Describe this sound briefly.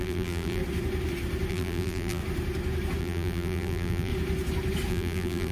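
Steady low machine hum with one constant mid-pitched tone, like a motor running, and a few faint ticks.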